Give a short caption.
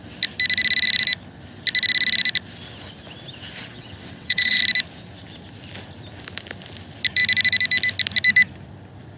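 Whites Bullseye TRX metal-detecting pinpointer sounding its steady high beep in on-and-off bursts of varying length as it is probed around a dug hole, signalling that the buried target is close but still in the soil.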